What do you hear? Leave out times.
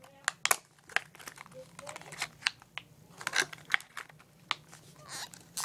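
Stiff clear plastic clamshell package being bent and torn open by hand, with irregular crackles, crinkles and sharp snaps.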